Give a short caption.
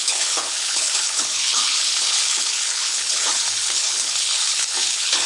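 Sliced onions and tomato pieces sizzling in hot oil in a metal kadai, stirred with a wooden spatula that scrapes and knocks against the pan again and again.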